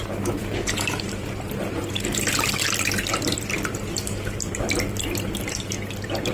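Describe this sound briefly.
Water dripping and splashing back into a bowl as soaked yufka pastry sheets are squeezed out by hand.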